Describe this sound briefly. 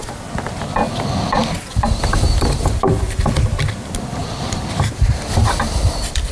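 Steel parts of a Vz 61 Škorpion machine pistol clicking and clacking as it is put back together by hand: the bolt and recoil springs seated in the receiver and the receiver closed.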